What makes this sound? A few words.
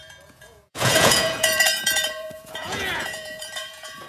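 cowbell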